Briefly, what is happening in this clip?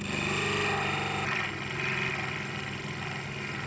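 Electric motor spinning a sanding drum, running with a steady hum while a flat-blade screwdriver tip is ground against the abrasive. There are several grinding passes.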